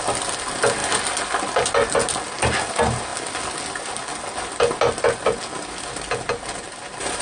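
Beaten egg sizzling in a nonstick frying pan, with chopsticks and then a slotted turner stirring, tapping and scraping against the pan in clusters of clicks. The loudest knock comes about four and a half seconds in.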